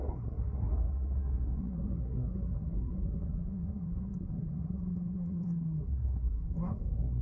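2016 Shelby Mustang GT350's 5.2-litre 'Voodoo' V8 heard from inside the cabin, running at low revs in a gentle cruise. The engine note holds steady, eases off about five and a half seconds in, then gives a brief sharp blip about a second later.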